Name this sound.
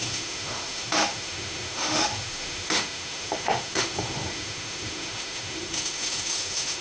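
stirring pan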